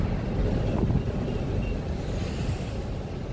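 Steady road and engine noise inside a moving car's cabin: a low, even rumble that slowly eases as the car slows down.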